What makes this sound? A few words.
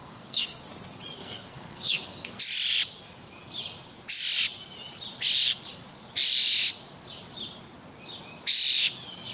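bird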